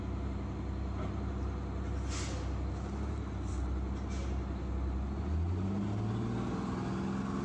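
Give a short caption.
Detroit Diesel 6V92 two-stroke V6 diesel of an MCI MC9 coach running as the bus pulls away.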